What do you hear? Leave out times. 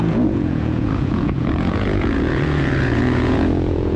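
Husqvarna FC 450's single-cylinder four-stroke engine revving hard and dropping back over and over as the motocross bike is ridden around the track, heard from a camera mounted on the bike or rider.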